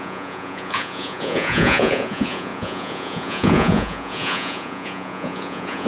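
Cardboard boxes being handled and shifted: rustling and scraping around two seconds in, then a single heavy thump a little past halfway, the loudest sound.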